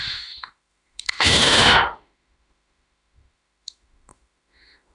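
A short hiss, then a loud, distorted blast of noise close on the microphone lasting under a second, followed by a few faint clicks, the kind a computer mouse makes while scrolling.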